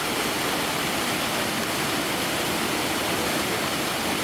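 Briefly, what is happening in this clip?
Steady rush of running water from the polar bear enclosure's water feature, an even hiss that doesn't change.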